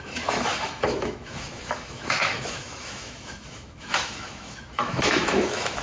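Scattered rustles, scrapes and light knocks of cardboard packaging being handled: swim trunks slid out of their cardboard product box, then a hand rummaging in a cardboard gift box.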